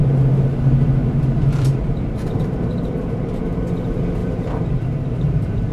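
V8 Supercar's engine heard from inside the cabin, running at low revs as the car rolls slowly at about 45 km/h. A steady drone drops away about one and a half seconds in as the throttle comes off, leaving a lower, rougher rumble.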